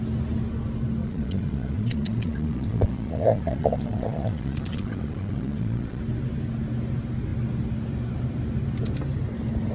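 Quarter-inch drive torque wrench ratcheting in short runs of a few faint clicks as a gallery gasket bolt is tightened, over a steady low hum. A brief squeak comes about three seconds in.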